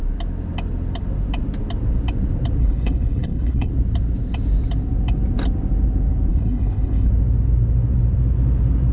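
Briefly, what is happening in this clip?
Car running, heard inside its cabin.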